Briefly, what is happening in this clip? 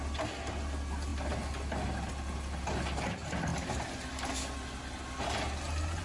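Natural-gas automated side-loader garbage truck running steadily while its hydraulic arm dumps recycling carts into the hopper.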